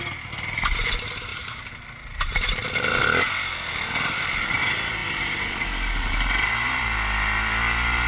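Vintage Ski-Doo snowmobile's two-stroke engine revving as the sled pulls out of deep snow, then running under way with its pitch rising and wavering. There is a sharp knock about two seconds in.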